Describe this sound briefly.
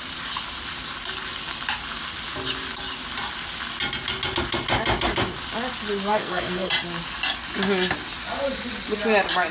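Sliced sausage, bell pepper and onion sizzling in a nonstick pan as a metal spoon stirs them.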